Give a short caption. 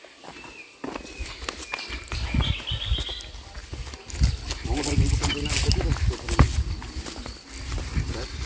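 Footsteps crunching on a gravel and stone path, with people's voices talking at moderate level.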